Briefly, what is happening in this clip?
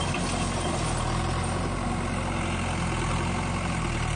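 Diesel engines of a tractor and a JCB backhoe loader running steadily.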